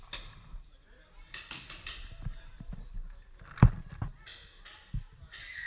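Paintball markers firing in scattered sharp pops: a quick cluster about one and a half seconds in and the loudest shot about three and a half seconds in, with faint voices between.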